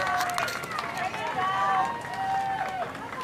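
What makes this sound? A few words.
voices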